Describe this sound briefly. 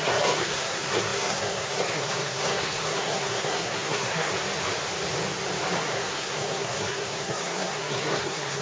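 Steady rushing of water along a sailboat's hull, heard from inside the cabin while the boat is under way.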